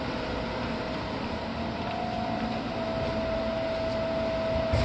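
Inside a Seibu Tamako Line electric train car (set 263F): a steady electrical hum with a high whine, and a single thump near the end.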